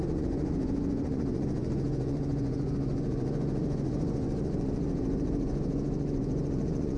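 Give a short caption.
Robinson R44 helicopter running, heard from inside the cockpit: a loud, steady drone of its flat-six piston engine and rotor.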